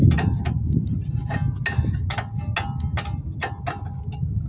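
Wrench working the ball-joint nut on a lower control arm in short strokes: sharp metallic clicks, about three a second, each with a brief ring.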